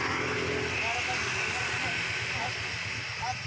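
A motorcycle tricycle's engine idling steadily, with a broad rushing swell of traffic noise about one to two seconds in.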